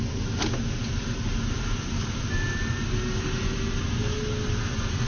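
Steady rush of airflow over a sailplane's canopy and through its open vent window, heard inside the cockpit in smooth gliding flight. A single sharp click comes about half a second in, and a faint steady tone comes in about halfway and rises slightly in pitch.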